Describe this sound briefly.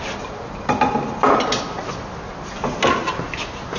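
Hand saw cutting across a softwood rail at the shoulder line of a bridle joint, in quick, even back-and-forth strokes.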